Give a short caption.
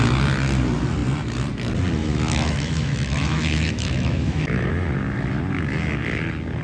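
Several motocross bikes racing, their engines revving up and falling back again and again through the gears.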